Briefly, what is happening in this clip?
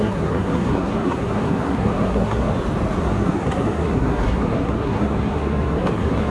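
Steady, busy city street traffic noise: vehicles running past in a dense urban intersection.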